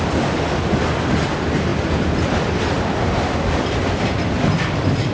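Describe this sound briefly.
Norfolk Southern freight train passing close by, its autorack cars giving way to double-stack container well cars. Loud, steady rumble and rattle of steel wheels on the rail, with faint clicks as wheels cross rail joints.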